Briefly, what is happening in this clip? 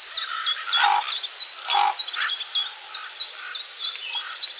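Birds singing: a busy mix of chirps and short rising-and-falling whistled notes.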